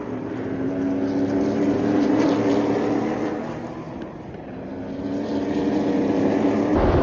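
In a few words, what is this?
race car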